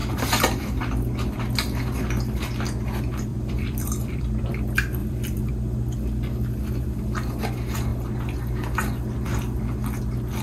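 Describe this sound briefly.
A person chewing and biting fast food with mouth sounds and small irregular crunches, a few of them louder, over a steady low hum.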